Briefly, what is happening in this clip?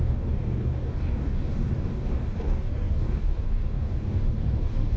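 Rainstorm ambience.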